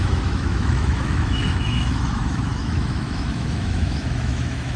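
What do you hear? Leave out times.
Steady low outdoor rumble of wind and distant road traffic.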